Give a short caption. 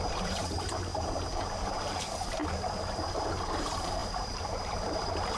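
Water trickling and lapping, with scattered small clicks and splashes over a steady low rumble and a faint high steady tone.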